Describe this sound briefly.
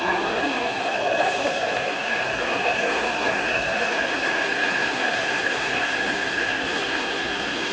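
Taipei Metro C381 train pulling into an underground station and slowing to a stop.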